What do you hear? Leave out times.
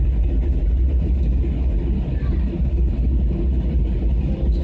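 Steady cabin noise inside a Boeing 737-800 on its landing approach: a constant deep rumble from its CFM56-7B turbofans and the airflow, with a lighter hiss on top.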